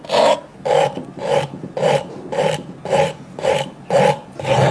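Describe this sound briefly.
A wooden airsoft gun part being worked by hand with a file and sandpaper.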